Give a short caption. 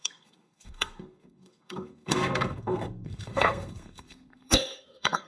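Metal tools and parts clinking and clanking as they are handled: an irregular run of knocks and rattles.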